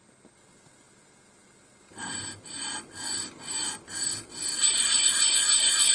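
The head of a steel hex bolt is rubbed back and forth on sandpaper laid flat, making a gritty rasp as the head is sanded smooth. It starts about one and a half seconds in with about five separate strokes, roughly two a second, then turns into a quicker, steady, louder scratching.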